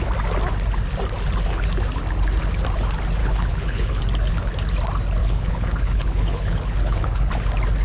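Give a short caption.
Steady low rumble of wind on the microphone together with small sea waves lapping at the rocks, with scattered faint clicks and ticks throughout.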